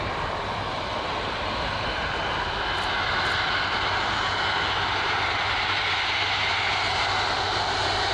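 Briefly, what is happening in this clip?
Airbus Beluga XL's twin Rolls-Royce Trent 700 turbofans running at low power as the aircraft rolls along the runway: a steady jet rumble with a wavering whine on top.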